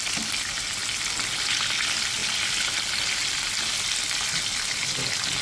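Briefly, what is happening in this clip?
Cornflour-coated chicken pieces deep-frying in hot oil in a pan, a steady sizzle.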